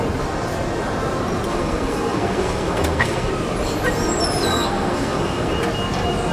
Nova Gorica, Slovenija, Kulandija - Vratca u Q